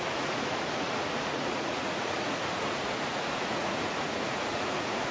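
Small waterfall pouring into a rock pool, with water running over the stones below: a steady, even rush of water.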